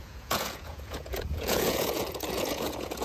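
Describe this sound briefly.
Steady low wind rumble on the microphone.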